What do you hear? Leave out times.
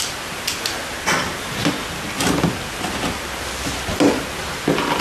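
Irregular clicks and light knocks of a composite rock guard (mud flap) being handled and fitted against a car's wheel-well liner while its bottom screw is set.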